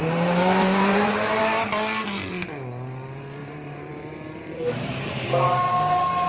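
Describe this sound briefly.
Two rally jeep engines revving hard in turn as each jeep accelerates away in sand.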